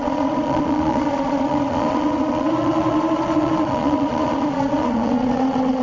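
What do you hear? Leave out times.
Hexacopter's six electric motors and propellers humming steadily in flight, heard close up from the camera on the craft.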